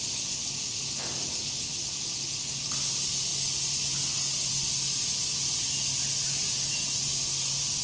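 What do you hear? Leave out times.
Steady high-pitched insect chorus over a low steady hum.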